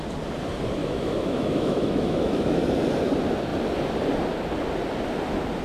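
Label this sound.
ocean surf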